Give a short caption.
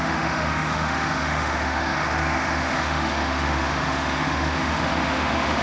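Farm tractor's diesel engine running steadily under load while pulling a rotary tiller through dry paddy soil.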